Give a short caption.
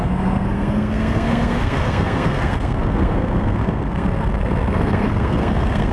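Turbocharged SR20VE four-cylinder of a 1999 Infiniti G20 pulling hard through the gears.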